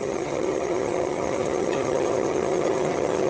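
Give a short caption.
A steady, low mechanical hum.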